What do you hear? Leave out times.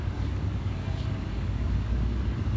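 Scania coach's diesel engine running low and steady as the bus pulls slowly away.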